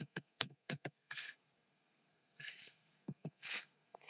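Computer keyboard keys being pressed as text is deleted: about five sharp, separate clicks in the first second, then a few softer taps and brief rustles.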